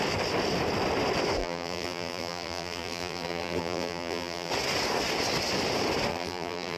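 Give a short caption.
Steady rush of wind and choppy sea water with a boat engine running underneath, heard aboard a wooden fishing boat under way in rough water.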